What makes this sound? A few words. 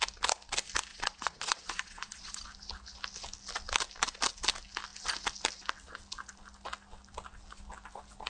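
rabbit chewing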